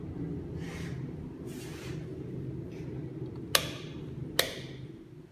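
Steady low hum of a ducted air conditioner blowing through a ceiling diffuser, which fades away near the end. Two soft hissing swishes come early on, and two sharp clicks come a little under a second apart shortly before the hum fades.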